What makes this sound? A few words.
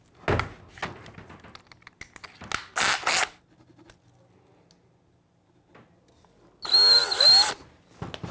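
cordless drill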